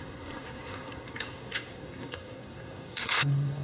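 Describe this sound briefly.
Handling noise from a jigsaw and its metal blades: a few light clicks.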